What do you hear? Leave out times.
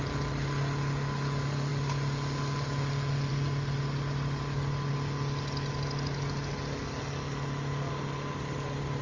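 Tractor engines running at a steady speed, a constant low hum that holds one pitch.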